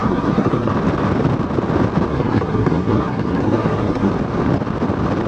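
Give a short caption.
Yamaha Fazer 250's single-cylinder engine running steadily at highway cruising speed, mixed with wind rushing past the microphone.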